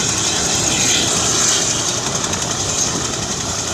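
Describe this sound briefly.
Large military transport helicopter running on the ground with its rotors turning: a loud, steady rotor and turbine noise with a thin whine.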